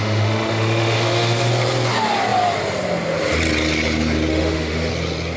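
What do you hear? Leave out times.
A truck engine running close by, rising in pitch as it pulls.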